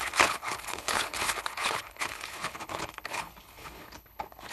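Cardboard trading-card hobby box being torn open along its perforated lid and handled: a run of irregular tearing and crinkling crackles, loudest about half a second in.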